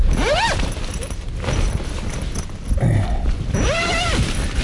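Tent door zip being pulled open in two quick strokes, each a short buzz whose pitch rises and then falls with the speed of the pull, over wind noise on the microphone.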